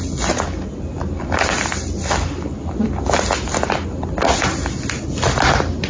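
Paper squishy, a stuffed paper cupcake, being squeezed in the hands and crinkling in a run of short crackly bursts. The crinkling stops about a second before the end.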